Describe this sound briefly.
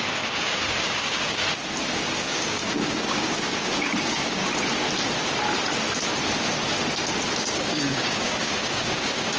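Steady rain falling on a wet paved yard and puddles, an even hiss with scattered drop ticks.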